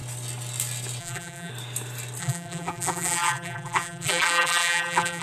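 Wooden spatula scraping and stirring dry whole spices (black peppercorns, cumin and fennel seeds) around a metal kadai as they dry-roast without oil, the seeds rattling against the pan, with the loudest scrape near the end. A steady low hum runs underneath.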